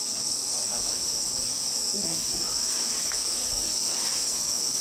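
Steady high-pitched chorus of insects buzzing in the trees, with a faint voice briefly about two seconds in.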